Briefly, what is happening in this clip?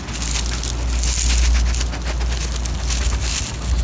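Dry grass and old stalks rustling and crackling irregularly as a red fox noses and paws through them, over a steady low rumble.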